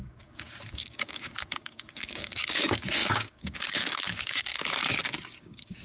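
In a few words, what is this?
booster pack wrapper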